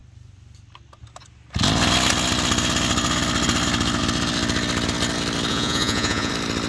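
The 35cc two-stroke engine of a Komatsu Zenoah BC3510 brush cutter starts easily. After a couple of quiet seconds it fires abruptly about one and a half seconds in and keeps running steadily, loud at first and easing slightly.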